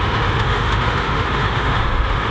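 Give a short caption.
Tractor engines running steadily as tractors drive by, with a strong low rumble.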